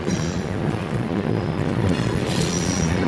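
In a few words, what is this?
freight train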